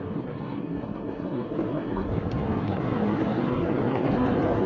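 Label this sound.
ambient noise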